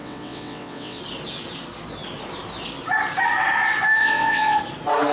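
A rooster crowing in the background: a long drawn-out call in the second half, then a short, louder call near the end. Faint small-bird chirping runs underneath.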